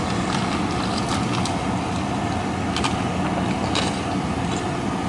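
Steady low hum of a car idling with its air conditioning running, heard inside the cabin, with faint clicks about three and four seconds in.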